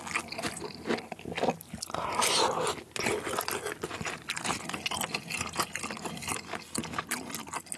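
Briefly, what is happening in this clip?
Close-miked eating of jjamppong: slurping noodles and broth and wet chewing.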